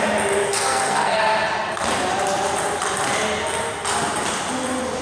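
Table tennis rally: the ball clicking off the paddles and bouncing on the table, with voices talking in the hall.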